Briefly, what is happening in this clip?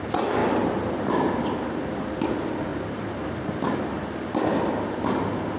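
Tennis rally.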